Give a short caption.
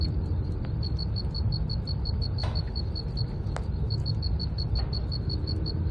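Crickets chirping in a steady, fast-pulsing high trill that pauses briefly now and then, over a low rumble.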